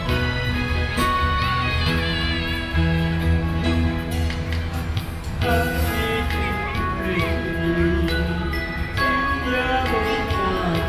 Beitou, Taipei City - Community party
Community party, Children playing in the park, Park next evening activities, Sony PCM D50 + Soundman OKM II
Taipei City, Taiwan